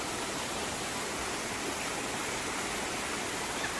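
Fast-flowing mountain stream rushing over rocks: a steady, even rush of white water.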